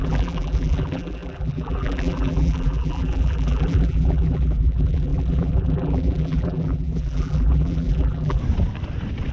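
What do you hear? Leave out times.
Wind rushing over an action camera's microphone during a fast mountain-bike descent on dirt singletrack, a heavy steady rumble. Through it come irregular knocks and rattles from the Yeti SB150 full-suspension bike's chain and frame as its tyres hit bumps and rocks.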